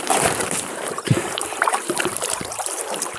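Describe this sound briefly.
Wet fishing net being hauled by hand into a small boat, water dripping and splashing off the mesh.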